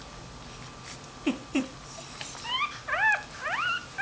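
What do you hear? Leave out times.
Newborn Dachshund–Jack Russell puppy whining, separated from its mother.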